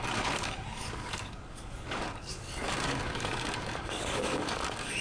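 Axial Deadbolt RC rock crawler whirring under power as it climbs a rock pile, with its tyres and chassis scraping and knocking on the stones.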